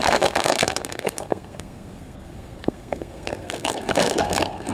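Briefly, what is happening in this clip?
Crinkly plastic M&M's Peanut candy bag being handled and crumpled close to the microphone.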